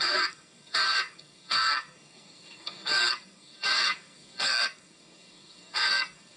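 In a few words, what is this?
fire alarm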